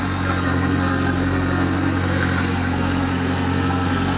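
Tractor diesel engine running steadily at an even speed, heard from the driver's seat.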